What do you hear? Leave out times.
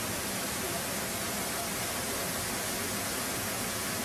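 Waterfall: rushing water making a steady, even noise with no breaks.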